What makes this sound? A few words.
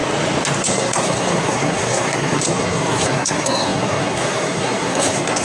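seatbelt hardware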